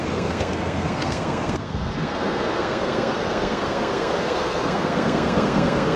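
Steady rushing wash of surf breaking on the beach, with some wind on the microphone.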